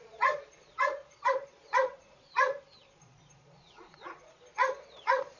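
A dog barking: five barks in quick succession, about two a second, then a pause and two more near the end.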